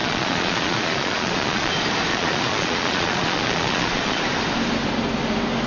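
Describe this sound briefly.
Plasser & Theurer RMW 1500 ballast cleaning machine at work: a steady, dense rushing and rattling of crushed ballast stone pouring through its excavating chain and conveyors.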